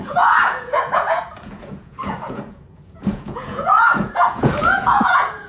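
A small dog yapping and whining in short, pitched calls: a few in the first second, one about two seconds in, then a close run of calls in the second half.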